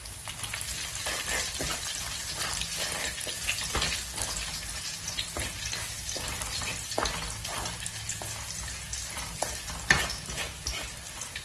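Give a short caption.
Minced garlic frying in oil in a wok, with a steady high sizzle. A wooden spatula stirs it, scraping and knocking against the pan.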